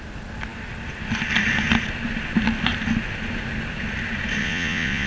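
Wind rushing over a GoPro's microphone during a paraglider's descent, growing louder about a second in, with a few sharp clicks scattered through it.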